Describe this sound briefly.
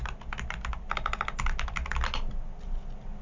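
Typing on a computer keyboard: two quick runs of rapid keystrokes.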